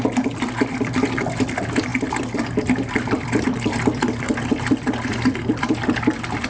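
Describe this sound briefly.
Chilled spring water pouring from a plastic gallon jug into a plastic fermenting pail of cooled wort, splashing steadily into the liquid as the batch is topped up to 5 gallons.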